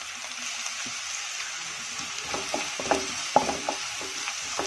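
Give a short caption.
Chopped onions sizzling in butter in a kadhai, a steady frying hiss.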